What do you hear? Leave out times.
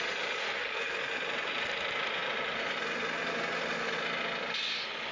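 Simulated diesel truck engine from a radio-controlled model heavy-haul truck, running steadily at idle to low speed with a diesel rattle. There are a few brief breaks in the sound.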